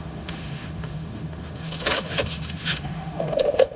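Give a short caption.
Car engine idling, heard from inside the cabin as a steady low hum.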